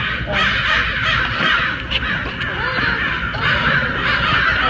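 Many birds calling at once, a continuous chatter of caw-like calls with short chirps mixed in.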